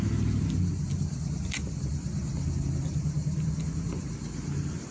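An engine running steadily at a low, even pitch, with one sharp click a little under two seconds in.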